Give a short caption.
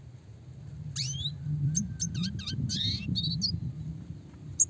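Red siskin singing: a run of quick chirps, short trills and rising and falling whistled notes.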